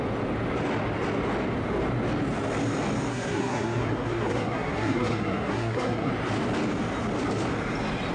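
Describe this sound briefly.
Vintage 1930s R1-9 subway cars running on the rails with a steady, loud rumble of wheels.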